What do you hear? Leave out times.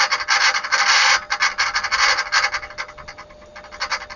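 Servo motor of a Dactron Auto STAC ST1000W voltage regulator driving its brush along the variac winding as it adjusts to a rising input voltage.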